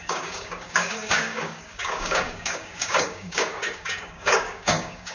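Irregular knocks, scrapes and rustles of hands handling the refrigerant piping and cables of a split air conditioner during installation overhead.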